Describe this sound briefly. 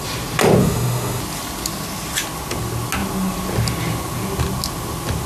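Small magnetic balls snapping together.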